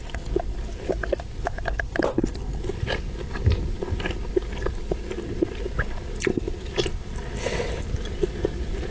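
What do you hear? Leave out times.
Close-miked chewing of a mouthful of crispy fried chicken, with many small irregular crunches and mouth clicks.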